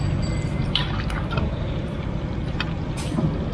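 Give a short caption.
Mini samosas frying in a wok of hot oil, a steady sizzle, with a few sharp clicks of the metal skimmer against the wok. A low steady rumble runs underneath.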